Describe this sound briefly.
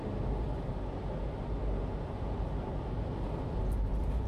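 Steady low road and engine rumble of a 1-ton refrigerated box truck cruising on an expressway, heard from inside the cab.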